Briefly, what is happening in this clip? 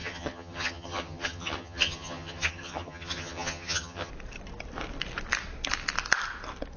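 Close-up crunching and crackling of a large raw marinated prawn's shell being cracked and pulled apart by hand, mixed with biting and chewing. Dense small cracks and clicks run through it.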